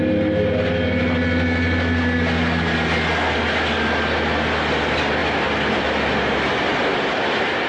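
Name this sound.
horn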